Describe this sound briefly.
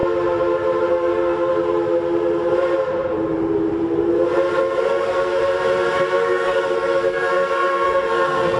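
Pennsylvania Railroad T-1's three-chime steam whistle blown in one long, held chord.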